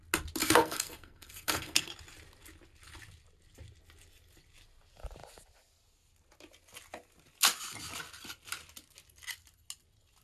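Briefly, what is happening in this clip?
Plastic crinkling and rustling as a textured silicone mold and plastic container are peeled off a frozen ice lantern on bubble wrap.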